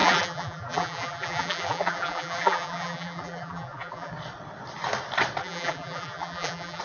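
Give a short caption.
Plastic packaging and bubble wrap crinkling and rustling as a parcel is cut open and unwrapped by hand, with irregular sharp crackles.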